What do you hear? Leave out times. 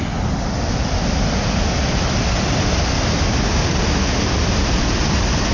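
Water pouring over a concrete spillway dam, a steady rushing, mixed with wind buffeting the microphone, which makes the loudest part of the sound, a gusty low rumble.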